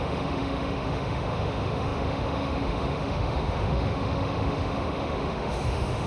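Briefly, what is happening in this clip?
Scania R440 truck's straight-six diesel running steadily at idle while its rear-mounted HIAB 166D-2 hydraulic crane folds its boom, with a steady low hum.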